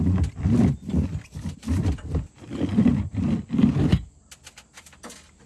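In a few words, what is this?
nail gun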